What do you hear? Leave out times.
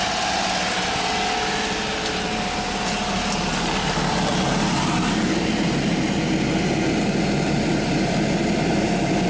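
Honda Acty HA4 kei truck's small three-cylinder engine idling steadily.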